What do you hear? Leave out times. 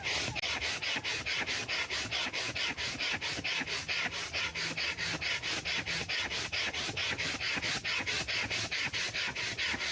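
Hand air pump inflating an inflatable kayak's side chamber: a quick, even rhythm of rasping air strokes that runs on without a break.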